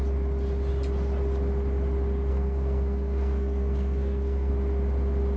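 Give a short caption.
Steady low drone of a moving train heard from inside the carriage, with a steady humming tone above it.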